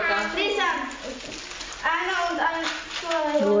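Children's voices talking over one another, with a short lull about a second in.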